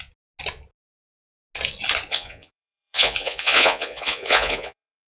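Foil wrapper of a Pokémon TCG booster pack crinkling and tearing as it is opened and the cards are pulled out. It comes in four short bursts of rustling, the last the longest and loudest, starting about three seconds in.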